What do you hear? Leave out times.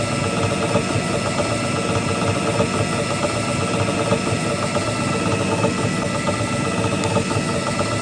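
Small electric motor and drill-chuck drive of a home-built electrified gramophone running steadily, spinning the turntable at about 78 rpm, with a steady hum of several tones.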